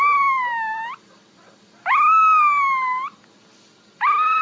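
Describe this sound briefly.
A small black-and-tan puppy howling.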